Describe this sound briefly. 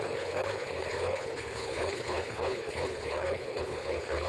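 Praga V3S six-wheel-drive trial truck's engine working under load as it crawls over steep sand, its note rising and falling with the throttle.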